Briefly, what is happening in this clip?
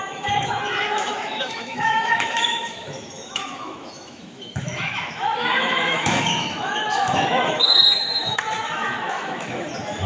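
Volleyball rally on an indoor wooden court, echoing in a large gymnasium. There are several sharp knocks of the ball being struck and bouncing, over continual shouting and calling from players and spectators.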